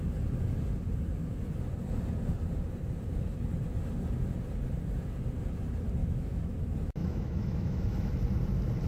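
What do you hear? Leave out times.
Steady road and wind rumble inside a car's cabin as it drives at highway speed.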